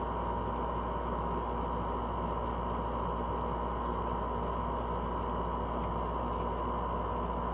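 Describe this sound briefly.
LG window air conditioner running steadily: a constant hum with a steady high whine over a low rumble, unchanging throughout.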